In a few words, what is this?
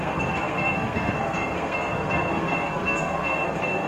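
crossing bell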